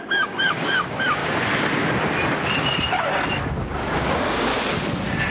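Rushing sea surf and wind. It opens with a quick run of honking bird calls that die away about a second in, and a brief high tone sounds twice later on.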